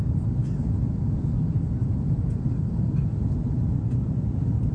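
Steady low rumble of an Airbus A330-200's Rolls-Royce Trent 700 jet engines and rushing airflow, heard from inside the passenger cabin during the climb after takeoff.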